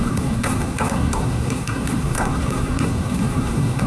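Small screwdriver turning the clamp screw of a pluggable terminal block to fasten a wire: irregular light clicks and ticks. A steady low hum runs underneath.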